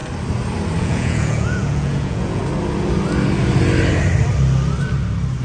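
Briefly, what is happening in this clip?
A motor vehicle passing on the road.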